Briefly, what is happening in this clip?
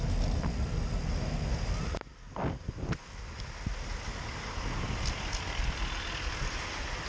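Wind rushing over the microphone and tyre rumble from a bicycle riding on pavement, a steady rough noise.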